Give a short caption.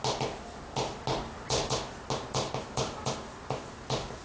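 Chalk striking a chalkboard as characters are written.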